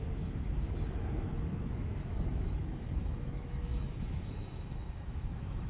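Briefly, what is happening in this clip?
McDonnell Douglas MD-11 freighter's three jet engines running at taxi power as the jet rolls along the taxiway after landing.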